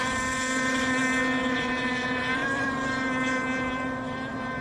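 Small two-stroke engines of radio-controlled racing boats running at racing speed out on the course, a steady high-pitched buzzing drone whose pitch drifts only slightly and eases a little near the end.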